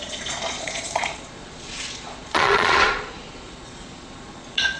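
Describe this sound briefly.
A series of light knocks and glass clinks as fruit and lemon slices are dropped into a glass tumbler and kitchen containers are handled.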